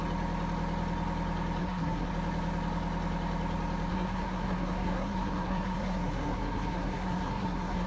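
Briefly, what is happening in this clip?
Small ferry boat's inboard engine running steadily, heard on deck while under way.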